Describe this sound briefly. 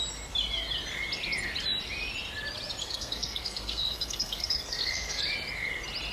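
Birds singing in the countryside: many quick, high chirps and trills overlapping without a break, faint, over a weak low rumble.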